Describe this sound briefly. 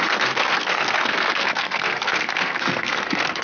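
Crowd applauding, a dense patter of many hands clapping.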